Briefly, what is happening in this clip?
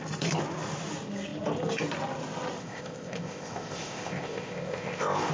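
A spatula stirring and scraping thick, moist carrot halwa in a metal pan over a gas flame as sugar is mixed in. There is a steady low sizzle of cooking, and the spatula knocks against the pan now and then.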